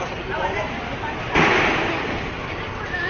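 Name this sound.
impact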